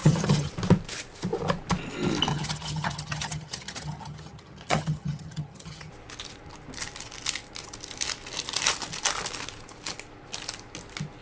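Foil wrapper of a Panini XR football card pack crinkling and tearing as it is opened by hand, in irregular crackles and small clicks.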